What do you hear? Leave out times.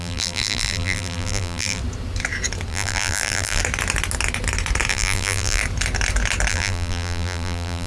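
Fingernails tapping and clicking on a glass-and-metal Calvin Klein Euphoria perfume bottle, faint.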